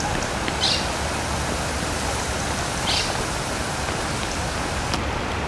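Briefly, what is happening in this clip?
Outdoor ambience by a flooded river: a steady rushing noise of wind and water.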